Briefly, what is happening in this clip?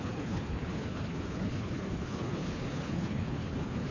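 Steady rush of river water churning over and below a low-head dam spillway, with wind buffeting the microphone.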